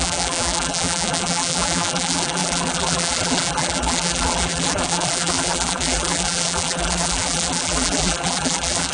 Mons, Belgium - Wind in the trees
A strong wind is blowing in the poplar trees. Weather is not very good, would it be a good time to hear a simple wind in the trees ?
21 October, 16:25